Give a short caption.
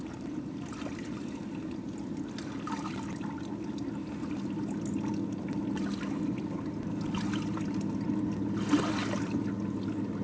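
Underwater ambience of a scuba diver's regulator.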